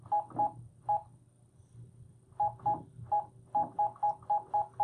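Keypad of a Brother MFC-J480DW inkjet printer beeping with each key press as a Wi-Fi password is entered: about a dozen short beeps of the same pitch, three near the start, a pause of about a second and a half, then a quicker run of nine.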